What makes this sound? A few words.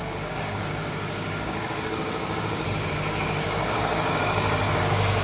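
truck engine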